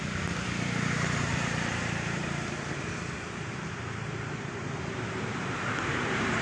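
Outdoor background noise: a steady rushing sound that swells twice, about a second in and again near the end, over a low hum.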